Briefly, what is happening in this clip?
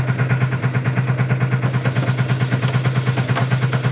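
Motor of a meat-grinding machine running steadily: a low hum with a fast, even pulse.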